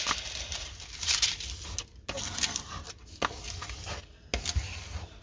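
Clear plastic cover film on a diamond painting canvas rustling and crinkling as it is pressed and smoothed flat, first by hand and then with a triangular plastic tool, with scattered small clicks and short pauses.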